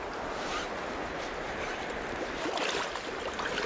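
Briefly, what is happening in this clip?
Steady rushing of wind on the microphone and water at the bank, with scattered clicks and rustles from handling a baitcasting rod and reel while playing a cherry salmon.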